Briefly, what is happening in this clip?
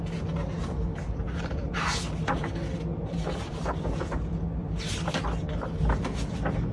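Pages of a hardcover cookbook being handled and turned by hand: soft paper rubbing and sliding under the fingers.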